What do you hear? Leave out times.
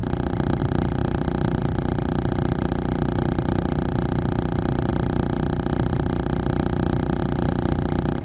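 Detroit Diesel Series 60 engine of a 2002 MCI D4500 coach running at steady revs, heard from inside the bus: a loud, even drone that holds the same pitch throughout.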